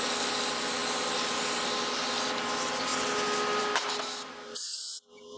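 Steady loud hiss of brake-cleaner aerosol and a compressed-air blow gun spraying over a freshly polished crankshaft to wash it down and blow it dry. The hiss cuts off a little after four seconds in.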